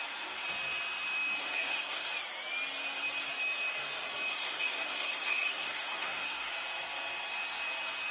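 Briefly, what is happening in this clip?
A high-speed electric fan motor, of the vacuum-cleaner or air-blower kind, switches on suddenly and runs at full speed with a loud rushing noise and a steady high whine.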